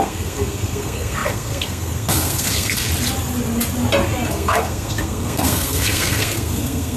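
Water being poured into a large metal pot of rice and carrots, a steady splashing rush that starts about two and a half seconds in and surges again a few seconds later. This is the cooking water going in over the rice for the biryani.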